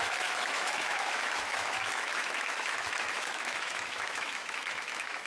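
A studio audience applauding: many hands clapping together, tapering off slowly toward the end.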